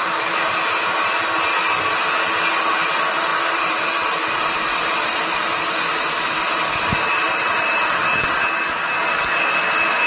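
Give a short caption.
Black+Decker heat gun running steadily, its fan blowing with a constant high whine over the airflow noise.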